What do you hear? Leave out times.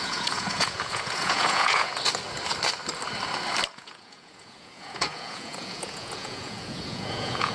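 Bicycle rolling downhill on paved road: a loud, even rushing of tyres and riding noise with scattered clicks and rattles.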